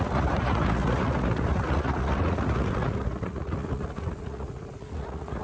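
Wind buffeting the microphone over the steady hum of a speedboat's outboard motor and rushing water as the boat runs at speed; the buffeting eases somewhat about halfway through.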